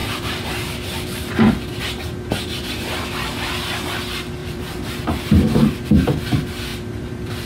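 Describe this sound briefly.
Wadded paper towel rubbing over a stretched canvas, scrubbing a thin wash of oil paint thinned with mineral spirits onto it; faint.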